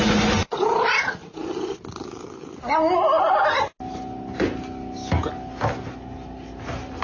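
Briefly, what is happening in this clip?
A cat yowling.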